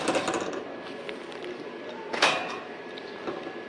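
Two sharp knocks or clicks about two seconds apart, over a steady background hum with a faint high tone: handling noise while browsing a store aisle.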